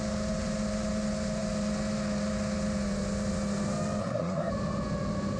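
FPV racing quadcopter's four XING X2207 2450KV brushless motors and propellers whining steadily in flight, over a rush of wind and prop wash; the pitch shifts a little with the throttle.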